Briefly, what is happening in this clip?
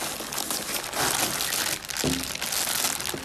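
Clear plastic bags and a cardboard box crinkling and rustling irregularly as packaging is handled by hand.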